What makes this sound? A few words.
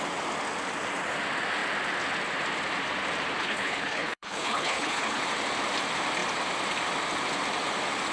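rain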